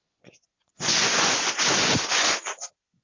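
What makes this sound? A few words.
call audio noise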